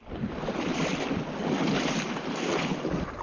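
Steady rushing wind noise buffeting the microphone over moving river water. It starts abruptly after a moment of silence, and a low rumble comes in near the end.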